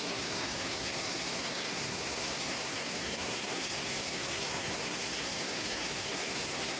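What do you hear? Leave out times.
Waterfall pouring over rocks into a pool: a steady, unbroken rush of falling water.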